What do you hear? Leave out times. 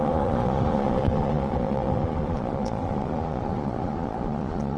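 Road and wind noise of a car driving along a sealed country road, heard from inside the car.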